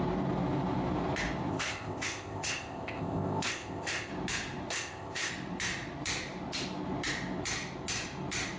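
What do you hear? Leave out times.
Blacksmith's hand hammer striking hot steel on the anvil: a few scattered blows.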